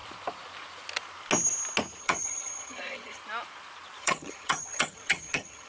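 Hammer blows on a steel nail being driven into a wooden raft deck, each with a short high metallic ring. There are three blows, a pause, then five quicker blows about three a second.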